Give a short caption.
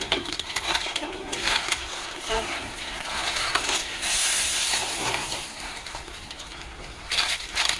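Metal tongs and a spatula clinking and scraping against a wire rack, a wok and a foil tray in a run of irregular clicks and rattles, as smoked pig intestines are lifted off the rack.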